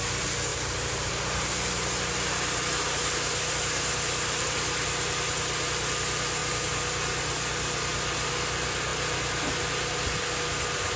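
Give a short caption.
Portable sawmill running, its engine holding a steady drone under a high hiss from the saw.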